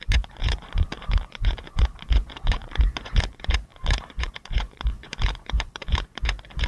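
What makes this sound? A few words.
footsteps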